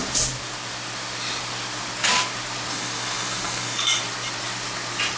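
Steady low electrical hum and hiss of running aquarium equipment (filter and pump), with several short sharp clicks scattered through it.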